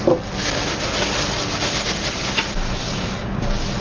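Fresh breadcrumbs pouring out of a plastic food-processor bowl into a plastic bag, a hissing rustle that stops about three and a half seconds in. It follows a short knock of plastic just after the start.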